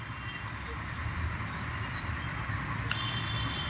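Steady background noise of distant city traffic, growing slightly louder, with a faint thin high tone joining about three seconds in.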